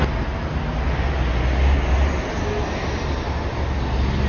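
Road traffic noise: several cars driving through an intersection, a steady low engine-and-tyre rumble that swells a couple of times as cars pass.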